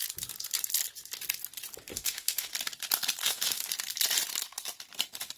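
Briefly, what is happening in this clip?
Foil wrapper of a trading-card pack crinkling in the hands as it is opened, a continuous irregular crackle.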